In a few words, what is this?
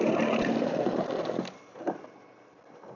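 snow blower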